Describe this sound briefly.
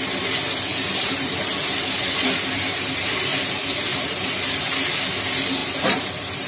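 Sweet soy sauce simmering and sizzling steadily in a wok around pieces of fried hairtail fish as they are stirred with a spatula.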